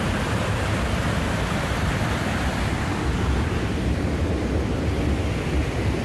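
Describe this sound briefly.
Waterfall pouring through a narrow rock gorge: a steady, loud rush of falling water.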